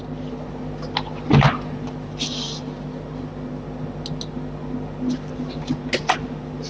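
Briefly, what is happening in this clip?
Computer keyboard keystrokes and clicks, scattered and irregular, as a spreadsheet formula is typed.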